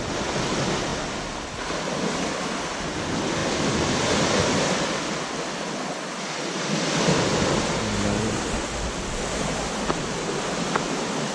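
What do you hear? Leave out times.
Small waves washing onto a sandy, rocky shore.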